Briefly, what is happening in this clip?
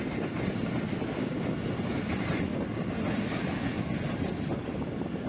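Pakistan Railways express train's passenger coaches running past on the track, a steady, loud noise of wheels on rail.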